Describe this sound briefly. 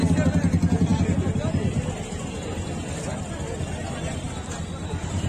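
Crowd chatter over a vehicle engine running close by.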